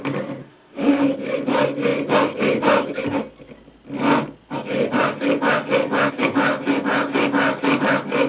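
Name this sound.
jeweler's saw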